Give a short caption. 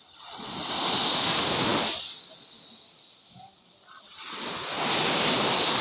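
Small waves washing up on a sandy beach.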